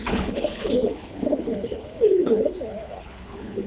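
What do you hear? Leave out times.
Domestic high-flyer pigeons cooing over and over, several birds overlapping, with a few brief wing flaps.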